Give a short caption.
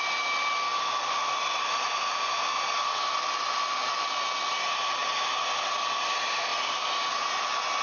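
Professional hair dryer blowing steadily with a steady whine, drying freshly painted acrylic on fabric.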